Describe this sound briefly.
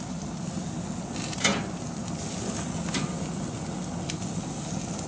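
Food sizzling on a hot gas grill, with a few sharp clicks of metal tongs against the grate.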